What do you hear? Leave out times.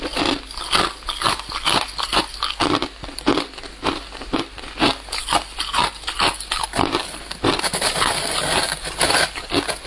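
Freezer frost ice being bitten and chewed close to a lapel mic.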